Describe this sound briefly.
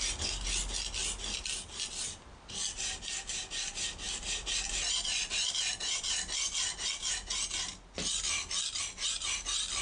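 Kitchen knife being sharpened on a whetstone: the steel blade rasps across the stone in rapid back-and-forth strokes, with a few short pauses.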